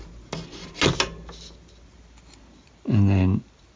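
Drafting instruments, a T-square and a plastic set square, being set in place on a drawing board: a light knock about half a second in and a sharper, louder knock about a second in.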